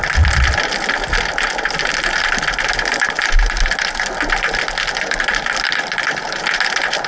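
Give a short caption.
Underwater sound beneath an ocean pier: a dense, steady crackle of fine clicks, with a few low thuds.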